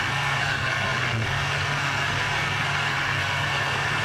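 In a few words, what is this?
race car engine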